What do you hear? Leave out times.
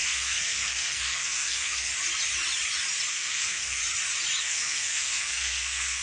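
A large flock of birds calling all at once, a continuous high-pitched chatter that holds steady throughout.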